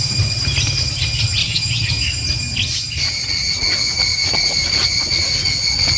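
Insects in the undergrowth buzzing steadily in several high tones, which shift and grow stronger about two and a half seconds in, over a low rumble.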